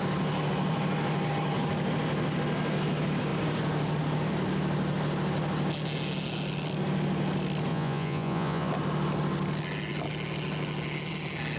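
Motor yacht's engine running steadily under way at trolling speed: a constant low drone under the hiss of water and wind.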